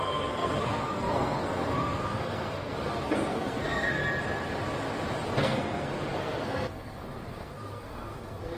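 Car-factory machinery noise: a steady industrial din with thin high whines as the robot arms move, and a few sharp metallic clanks. About six and a half seconds in it turns to a quieter, even hum from the assembly-line conveyor.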